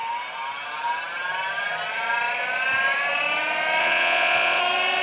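Surface grinder motor and wheel spinning up after switch-on: a whine of several tones rising steadily in pitch and getting louder, levelling off near the end.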